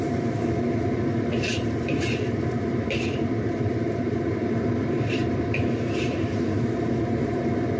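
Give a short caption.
Spatula scraping and clinking against a wok as stir-fried water spinach and quail eggs are scooped onto a plate.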